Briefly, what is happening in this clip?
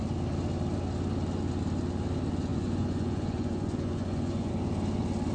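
1983 John Deere 214 garden tractor's single-cylinder Kohler engine running steadily and smoothly as the tractor is driven along.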